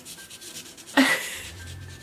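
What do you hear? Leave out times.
Felt-tip marker rubbing back and forth on a small paper sticky note, colouring over invisible white ink to reveal a hidden message.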